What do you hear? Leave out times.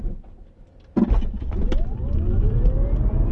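Tesla Model S P85D's dual electric motors under full acceleration from a standstill, heard inside the cabin. A few sharp knocks come at the launch.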